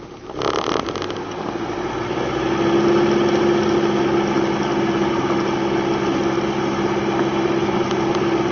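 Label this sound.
aircraft engine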